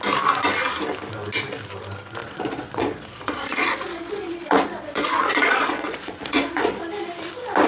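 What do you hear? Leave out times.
Metal ladle scraping and clinking against a stainless-steel kadai as thick rava upma is stirred and cooks down, with irregular strokes and sharp clicks and a light sizzle from the pan.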